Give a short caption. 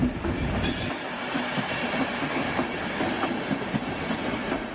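Loco-hauled passenger train rolling past: coaches drawn by a Siemens ER 20 (class 223) diesel locomotive, wheels clattering over the rails.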